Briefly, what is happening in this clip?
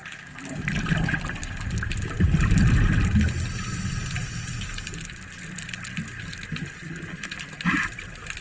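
Water and bubbles heard underwater through a diver's camera.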